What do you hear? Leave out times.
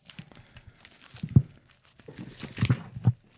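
Clear plastic shrink wrap being peeled and pulled off a small wrapped jaw harp by hand.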